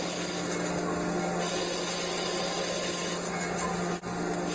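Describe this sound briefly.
Mazak Integrex multitasking turning center boring out the bore of a spinning metal workpiece: a steady, even cutting hiss over a constant low hum.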